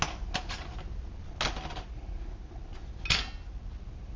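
Light clicks and clatter of a hardware-cloth wire pot stand and a small metal Esbit burner being lifted and set down on a workbench: about five short, sharp knocks, the loudest about one and a half seconds in and again about three seconds in.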